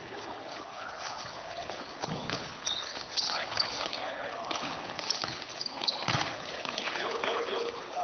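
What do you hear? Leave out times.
Futsal ball being kicked and bouncing on a hard court floor.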